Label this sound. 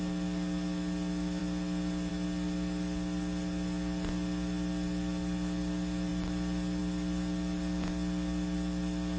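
electrical hum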